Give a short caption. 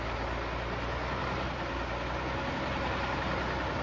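Scania 4x4 camper truck's diesel engine running at low speed as the truck crawls over a stony riverbed, growing louder as it comes closer.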